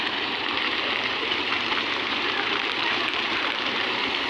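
Outdoor fountain water splashing steadily, with arcing jets falling into a long cascading channel, heard as an unbroken rushing noise.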